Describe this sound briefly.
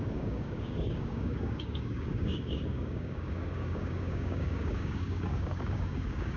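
Steady rumble of a motorcycle riding on a road, engine and tyre noise mixed with wind buffeting the microphone.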